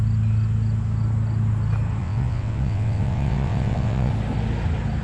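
Steam locomotive off in the distance: a low, steady rumble, with a hiss swelling about three and a half seconds in.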